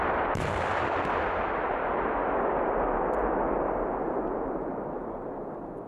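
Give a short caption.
Bangalore torpedo breaching charge detonating in a wire obstacle.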